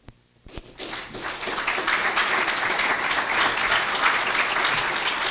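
Audience applauding. The applause starts about half a second in and builds to steady clapping.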